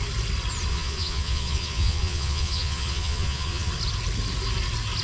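Open-field ambience: a steady hiss over a low, uneven rumble, with faint short high chirps about every second and a half.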